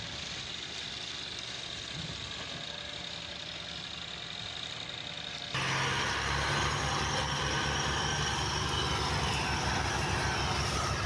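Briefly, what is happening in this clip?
Massey Ferguson 385 tractor's diesel engine running under load, pulling a heavily loaded trailer.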